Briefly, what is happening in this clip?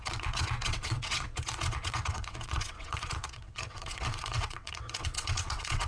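A Sparrows Worm rake scraping in and out of a small five-wafer cabinet lock held under tension by a top-of-keyway tensioner, a fast, irregular run of light metallic clicks and scrapes as the rake skips over the wafers.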